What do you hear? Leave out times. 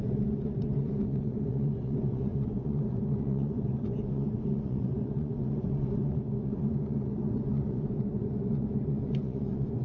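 Airbus A330-200 cabin noise: the steady low drone of the engines and rushing air, with several steady hum tones.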